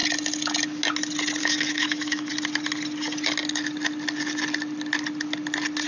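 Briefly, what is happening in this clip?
Knife blade scraping flaking paint off a steel scale housing: repeated scratchy scrapes with light metallic clinks.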